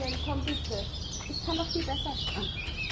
Berlin: Vermessungspunkt Friedelstraße / Maybachufer - Klangvermessung Kreuzkölln ::: 04.07.2010 ::: 06:44